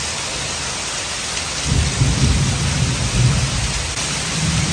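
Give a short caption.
Heavy rain falling steadily on wet pavement and puddles, a constant even hiss. Thunder rumbles through it.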